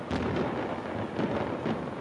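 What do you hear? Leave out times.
Aerial fireworks display: many shells bursting and crackling in quick succession, a dense, unbroken barrage with sharper bangs scattered through it.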